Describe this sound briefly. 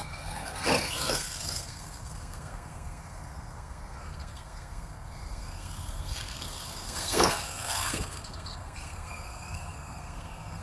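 Electric RC buggy (ZD Racing DBX-10) whirring in throttle bursts as it drives across grass, with about four louder rushes spread through and a steady low rumble underneath, its rear differential freshly refilled with 30k oil.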